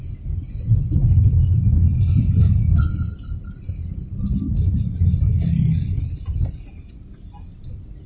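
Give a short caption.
Low rumble of a car's road and engine noise heard from inside the cabin while driving in traffic, swelling and easing several times.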